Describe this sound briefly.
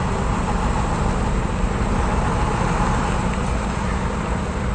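Concrete transit mixer truck's diesel engine running steadily with a low, even rumble.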